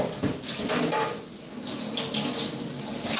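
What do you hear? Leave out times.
Kitchen sink in use: tap water running in uneven spells, with dishes and utensils knocking and clinking against each other and the sink.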